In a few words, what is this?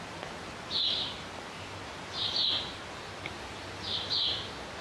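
bird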